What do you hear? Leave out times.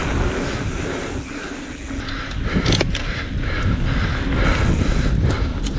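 Wind rushing over a helmet-mounted camera's microphone and mountain bike tyres rolling on dry dirt trail while riding fast downhill, with occasional knocks from the bike over bumps and jumps.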